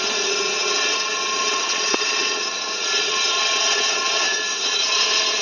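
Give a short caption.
Table saw running, its blade cutting a wooden blank that a drill spins above it, turning it round into a dowel.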